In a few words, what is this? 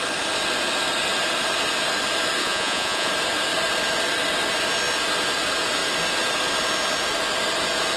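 belt sander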